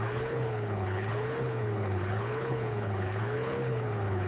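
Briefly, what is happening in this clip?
Isuzu Panther 2.5 four-cylinder direct-injection diesel engine revved up.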